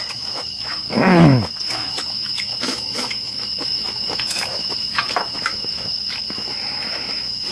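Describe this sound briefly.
Night insects chirring steadily, with scattered clicks of chopsticks and wooden spoons on a griddle and eating sounds.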